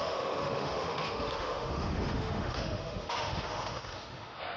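Skateboard wheels rolling on concrete with a continuous rumble, broken by sharp clacks of the board; the loudest clack comes about three seconds in.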